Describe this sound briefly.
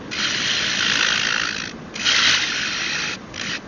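Wood lathe spinning a segmented bowl blank of glued-up mixed hardwood rings, with a turning tool cutting its outside.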